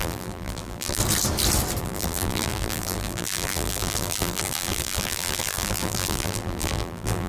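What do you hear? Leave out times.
Trading-card box and foil packs being ripped open by hand: irregular bursts of tearing and crinkling wrapper, with a few sharp clicks.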